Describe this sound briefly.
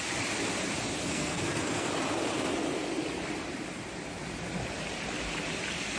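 Sea surf and wind.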